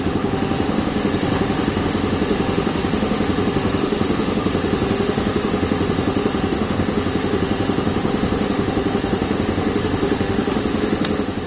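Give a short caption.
A steady engine-like machine hum.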